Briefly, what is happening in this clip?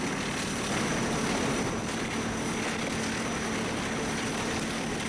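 Pair of BR Class 14 diesel-hydraulic locomotives working under power, their turbocharged Paxman Ventura engines running steadily with a high whistle, heard from an open cab window with wind and track noise.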